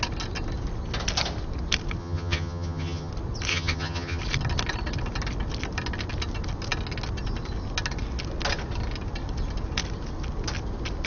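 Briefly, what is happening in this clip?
Great tit pecking at peanuts in an aluminium-foil tray on a corrugated roof sheet.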